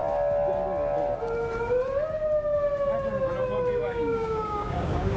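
A siren wailing: its pitch rises, holds, rises again about one and a half seconds in, then falls slowly and fades about four and a half seconds in.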